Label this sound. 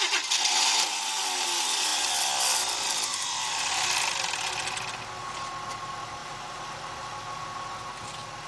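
starter motor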